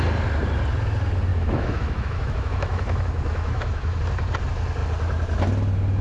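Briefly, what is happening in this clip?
Can-Am off-road vehicle's engine running steadily under way.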